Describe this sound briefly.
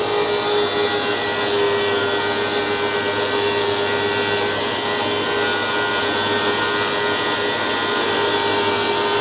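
DeWalt DW735 thickness planer with a Byrd Shelix helical carbide cutterhead planing a board, running without its chip-ejection impeller and with chips drawn off by dust collection.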